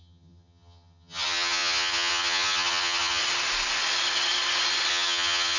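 Cordless drill boring into a concrete wall with a masonry bit, for a concrete screw. It starts about one and a half seconds in and runs steadily, with a steady whine over the grinding noise.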